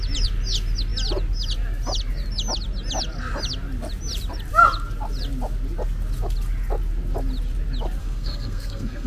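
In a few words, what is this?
chickens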